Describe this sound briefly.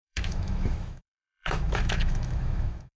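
Sharp snaps and clicks as a laptop's bottom cover is pried off by hand and its retaining clips release, with rustle from handling the case.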